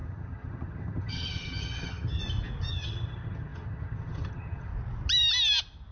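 Blue jays calling: a harsh call about a second in, then two short ones, and a loud harsh call near the end.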